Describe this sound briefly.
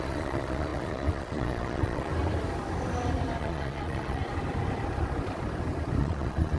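Car driving through town: a steady low rumble of engine and road noise.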